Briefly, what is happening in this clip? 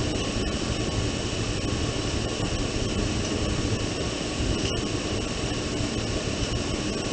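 Steady room tone: an even hiss over a low hum, with a few faint steady high whines and no distinct events.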